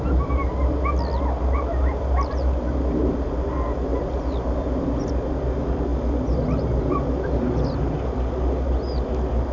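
Birds chirping: many short, high calls scattered throughout, over a steady low rumble.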